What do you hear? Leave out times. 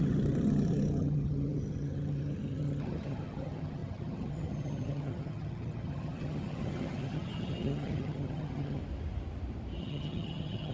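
City street traffic: cars and motorcycles running past.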